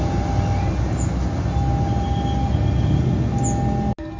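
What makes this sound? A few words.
train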